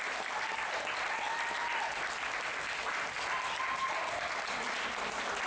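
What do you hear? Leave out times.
Audience applauding steadily at a curtain call.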